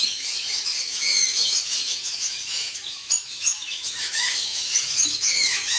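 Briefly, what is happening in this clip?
African grey parrot chick giving rapid, high-pitched begging chirps without pause while the adult feeds it.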